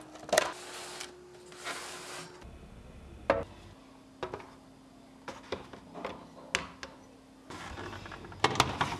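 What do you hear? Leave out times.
Food packages, cartons and produce being set down into clear plastic fridge storage bins: a string of light taps, knocks and plastic clatters.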